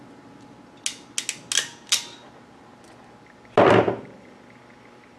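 Ratcheting crimp tool closing on a servo connector pin: five sharp ratchet clicks in quick succession as the handles are squeezed. Then one louder clack about three and a half seconds in.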